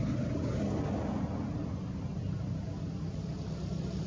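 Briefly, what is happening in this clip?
Passing road traffic.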